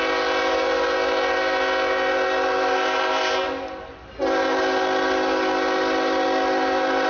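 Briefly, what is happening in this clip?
Freight locomotive's multi-chime air horn sounding the grade-crossing signal: long, long, short, long.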